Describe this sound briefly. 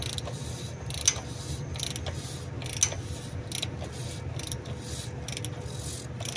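Ratchet wrench clicking in short irregular runs as the oil filter housing cap on a Mercedes-Benz Actros truck engine is turned, over a steady low hum.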